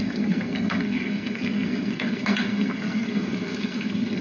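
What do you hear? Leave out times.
Hand-cut potato chips frying in a metal pot, a steady sizzle.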